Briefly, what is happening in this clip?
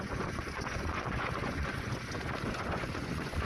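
Water rushing and splashing along the hull of a moving boat, with wind buffeting the microphone.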